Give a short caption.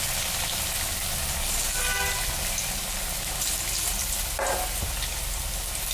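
Puffed-rice (mandakki) fritters deep-frying in hot oil in a steel kadai: a steady sizzle of bubbling oil.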